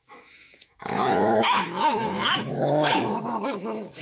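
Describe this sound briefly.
Cane Corso mother and puppy growling while they wrestle: the mother is pinning the puppy down because it keeps biting her. A couple of short growls.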